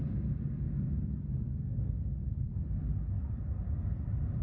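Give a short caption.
Simulated volcanic eruption played through an exhibition sound system: a loud, steady, deep rumble.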